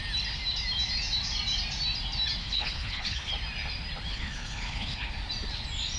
04:50 Berlin, Buch, Mittelbruch / Torfstich 1 - pond, wetland ambience
Deutschland, 16 May